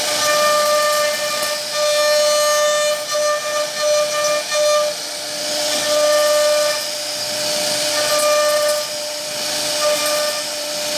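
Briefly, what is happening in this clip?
CNC router spindle running with a steady high whine while its carving bit cuts relief grooves into a wooden bed panel, over a hiss of cutting.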